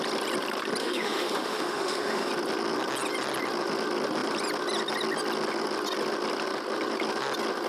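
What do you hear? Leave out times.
Small boat motor running steadily with a buzzing hum that sounds like a fly.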